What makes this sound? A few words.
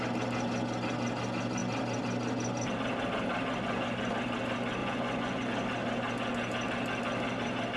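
milling machine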